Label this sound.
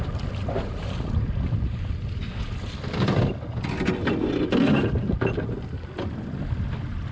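outboard motor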